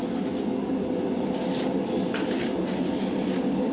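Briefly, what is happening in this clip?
Gas forge burners running with a steady rushing noise while wire cable heats inside for a forge weld, with a few faint clicks over it.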